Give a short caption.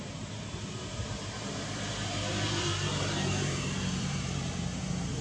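Motor vehicle engine running with a steady low hum.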